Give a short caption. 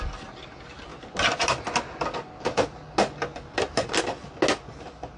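Plastic-foil wrapper of an Upper Deck hockey card pack crinkling and tearing open.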